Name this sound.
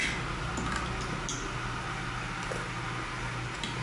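cutlery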